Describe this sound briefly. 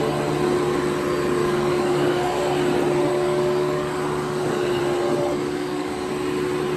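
Hoover U5117-900 upright vacuum cleaner, with an Elite-style motor and brush roll, running steadily as it is pushed over the floor, with a little rubbing that comes from its brush plate being in poor shape.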